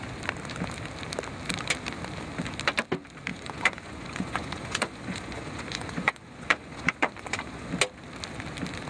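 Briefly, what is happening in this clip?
Hailstones coming down, striking in irregular sharp cracks and knocks of uneven strength over a steady patter.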